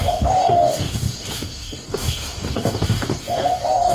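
Spotted doves cooing: a low coo at the start and another beginning near the end, over irregular light knocks and scratches.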